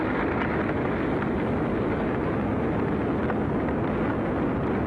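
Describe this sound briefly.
Steady rushing noise of a basaltic lava fire fountain erupting at Eldfell, mixed with strong wind on the microphone, with faint crackles now and then.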